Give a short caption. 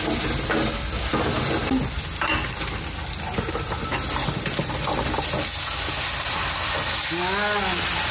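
Python meat and spices frying in hot oil with a steady sizzle, stirred in the pan, with scattered scrapes and knocks of the utensil against it.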